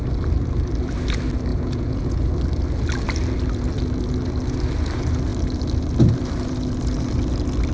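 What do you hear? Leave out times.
Steady low rumble with a faint steady hum.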